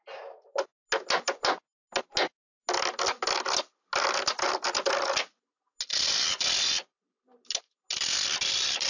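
Small metal magnetic balls clicking as they snap together: single sharp clicks at first, then quick runs of clicks, and twice a longer continuous clatter as a whole strip of balls snaps down onto the stack.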